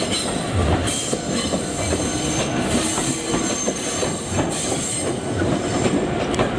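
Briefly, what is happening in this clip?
JR Kyushu 787 series electric train rolling slowly over a level crossing, its wheels clicking and thumping over the rail joints, with the crossing's warning bell ringing throughout.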